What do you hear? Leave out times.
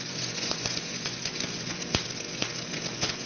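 Electric arc welding on steel.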